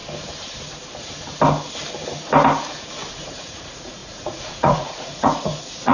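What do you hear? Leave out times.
A paper towel rubbed around the inside of a nonstick baking pan, greasing it, with five short light knocks from the pan at intervals.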